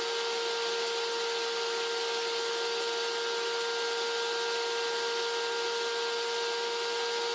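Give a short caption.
NutriBullet RX blender motor grinding almonds and oil into almond butter in the short cup.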